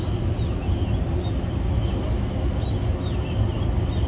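Birds chirping: many short, high calls, some sliding up and some down, scattered throughout over a steady low rumble.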